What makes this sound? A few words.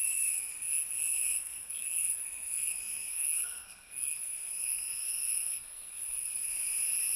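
insects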